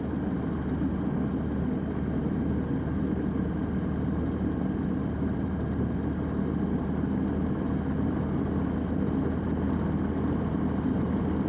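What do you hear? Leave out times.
Zenith STOL CH 701's 100-hp Rotax 912ULS flat-four engine and propeller running steadily at low taxi power.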